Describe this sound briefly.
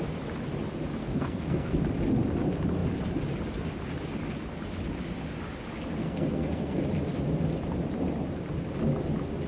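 Rain falling steadily in a thunderstorm, with rolls of thunder swelling up several times.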